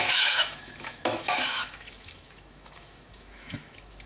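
Salad being tossed with a metal spoon in a stainless steel pot: wet mixing sounds with a few sharp knocks of metal on the pot in the first two seconds, then quieter stirring.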